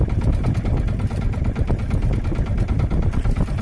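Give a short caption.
Engine of a motorized outrigger fishing boat (bangka) running steadily, with no change in speed.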